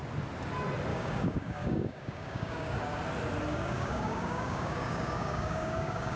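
ENGWE Engine Pro e-bike's 750 W rear hub motor spinning the rear wheel up under full throttle in sport mode: a whine that rises steadily in pitch from about two and a half seconds in, over a steady rushing noise.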